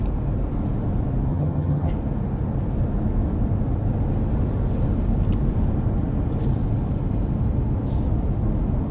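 Steady road noise heard inside a moving car's cabin: a constant low rumble of tyres and engine.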